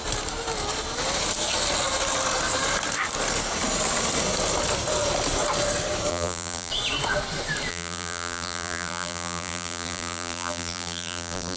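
A small RC crawler's electric motor and drivetrain whine, wavering in pitch with the throttle, while its tyres crackle and snap over dry leaves and twigs. The whine stops about halfway through, and birds chirp in the second half.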